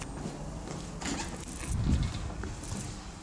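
Irregular footsteps and small knocks on a tiled stairwell landing, with a louder dull thump a little past halfway.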